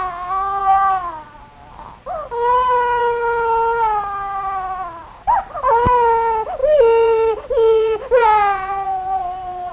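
Baby crying: long drawn-out wails at first, breaking into shorter, sobbing cries from about halfway through.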